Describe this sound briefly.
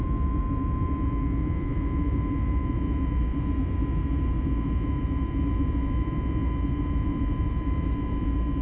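Airbus A321neo jet engines and airflow heard from inside the passenger cabin: a steady deep rumble with a thin, even whine above it.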